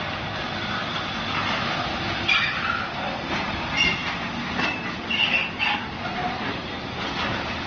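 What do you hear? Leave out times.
Loaded container flat wagons of a freight train rolling slowly past. The wheels rumble and click over the rail joints, with brief wheel squeals here and there.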